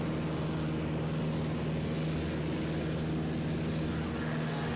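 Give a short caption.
Single-engine light aircraft's piston engine and propeller running steadily in flight, heard from inside the cabin as an even, unchanging drone.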